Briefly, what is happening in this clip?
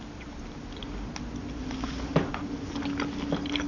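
Close-up eating sounds: chewing salmon and rice, with a wooden spoon and chopsticks clicking and scraping against a wooden bento box.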